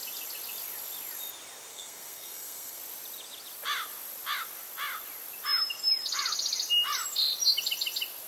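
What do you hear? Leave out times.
Outdoor summer ambience with a steady high insect drone.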